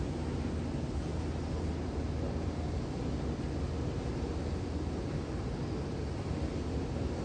Soundscapes > Urban
Toronto Pearson Airport Ambience, 3am, Escalator, Quiet Drone - Toronto, ON